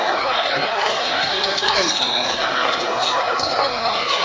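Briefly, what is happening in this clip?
Basketball game sound on a hardwood court: a steady hubbub of many voices from players and spectators, a basketball bouncing, and sneakers squeaking in high, drawn-out squeals several times.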